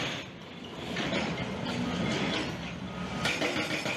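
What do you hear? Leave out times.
Heavy quarry machinery running.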